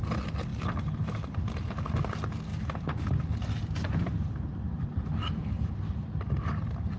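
A cardboard box being handled and opened, with scraping and rustling and a few sharp knocks as it is set down and its lid opened.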